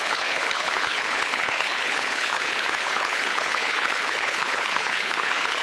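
An audience applauding steadily with dense clapping.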